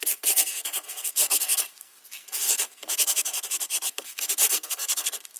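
Pen writing on a paper workbook page: quick scratchy strokes in bursts, with a short pause about two seconds in.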